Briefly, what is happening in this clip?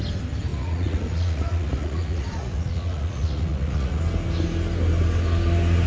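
Outdoor background.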